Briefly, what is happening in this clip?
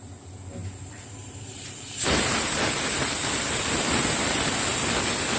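Pigeon aluminium pressure cooker whistling: a faint hiss builds.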